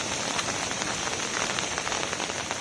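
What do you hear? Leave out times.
Heavy rain falling on a muddy road: a steady hiss of countless small drop hits.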